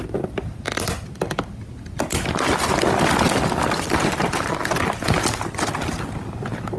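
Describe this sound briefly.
Scissors snipping off the excess ends of plastic strapping-band strips: several sharp, separate snips, with crinkling of the stiff plastic strips being handled in between.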